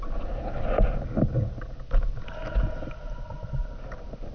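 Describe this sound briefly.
Underwater sound heard through the housing of a camera on a speargun.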